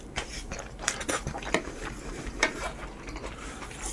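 Close-miked chewing of a mouthful of curry rice, with scattered small wet clicks and smacks from the mouth.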